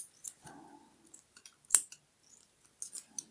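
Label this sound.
scissors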